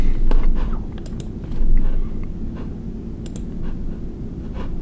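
Scattered computer keyboard and mouse clicks: a handful of sharp taps spread unevenly through the few seconds, over a low steady hum.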